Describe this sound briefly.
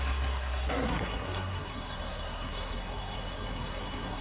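Caterpillar 966H wheel loader's six-cylinder diesel engine revving up and down as the machine manoeuvres.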